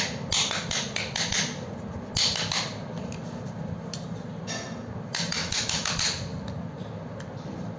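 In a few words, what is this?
angle grinder housing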